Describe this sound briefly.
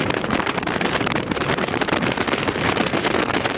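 Wind rushing over the microphone from a moving car, with road noise under it.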